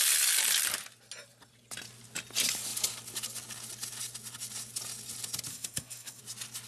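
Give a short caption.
A power wrench spinning bolts out in three bursts.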